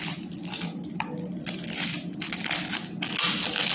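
Hands rustling and crinkling craft materials as they are picked up, with a few light taps and one sharper click about three and a half seconds in.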